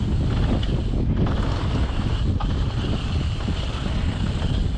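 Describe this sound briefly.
Wind buffeting the microphone of a camera on a downhill mountain bike being ridden, with the rumble and small rattles of the bike rolling over the ground underneath.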